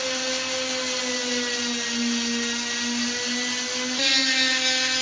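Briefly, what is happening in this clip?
Small electric power tool motor running at high speed.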